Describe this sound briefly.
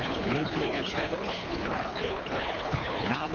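Basketball being dribbled on a hardwood court under the steady noise of a large arena crowd, many voices talking and shouting at once.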